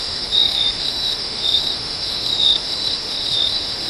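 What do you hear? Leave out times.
Crickets chirping: a steady high trill with a regular rhythm of pulsing chirps layered over it, unbroken throughout.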